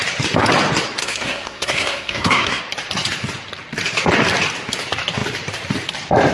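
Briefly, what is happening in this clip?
A series of hard crunching knocks and clatters.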